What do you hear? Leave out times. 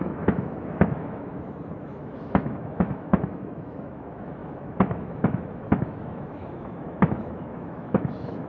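Fireworks display, aerial shells bursting: a long run of sharp bangs in quick clusters over a steady background noise.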